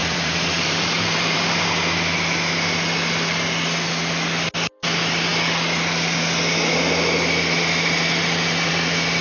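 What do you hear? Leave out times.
Pressure washer running steadily, its motor hum under the hiss of the water jet spraying a car's paint.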